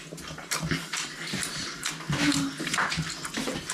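Close-up eating sounds: chewing and lip smacking in a run of small wet clicks, with fingers working through rice in a bowl.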